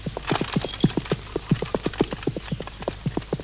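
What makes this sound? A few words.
horse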